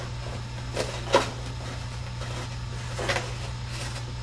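A few brief, faint scrapes and knocks of a pencil and hand against cardboard as the inside outline of a cardboard box is traced onto a cardboard sheet, over a steady low hum.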